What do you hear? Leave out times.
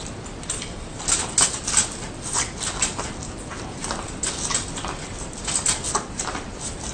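Corn on the cob from a seafood boil being eaten close to the microphone: teeth nibbling kernels off the cob in many small, irregular clicks and crackles, with a few sharper ones now and then.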